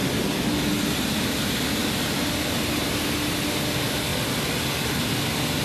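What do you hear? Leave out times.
Automated steel shotblasting and priming line running.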